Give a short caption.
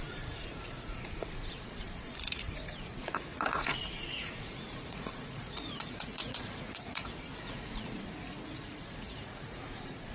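Steady high-pitched chirring of insects, likely crickets.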